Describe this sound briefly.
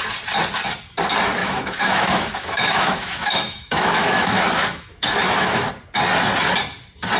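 A brass piece scraping and stirring undissolved salt around the bottom of a metal pan of liquid, mixing a salt bath for tarnishing brass.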